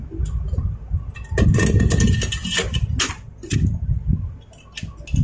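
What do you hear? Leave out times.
Chainsaw chain being fitted by hand around the clutch drum sprocket: steel links and cutters clinking and clicking at irregular intervals.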